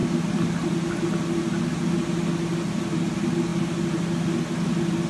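A steady low hum of a machine running in the room, like an appliance or fan, under a faint hiss, with a few faint small ticks.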